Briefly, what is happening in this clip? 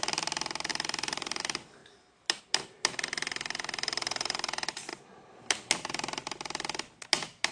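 Thick wet artex texture being rolled onto a wall with a pile roller: rapid irregular sticky clicks and crackles.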